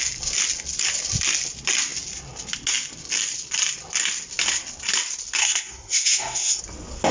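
Hand-twisted pepper mill grinding mixed peppercorns: a run of short gritty crunches, about two a second, one for each twist, stopping near the end.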